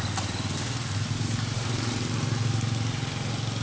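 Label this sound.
vehicle engine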